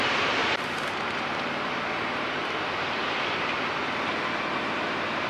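Steady road and wind noise inside a moving car's cabin at highway speed, tyres on pavement over a low hum. About half a second in, the noise steps down a little.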